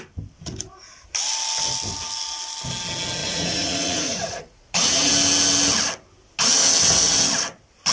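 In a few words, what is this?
cordless screwdriver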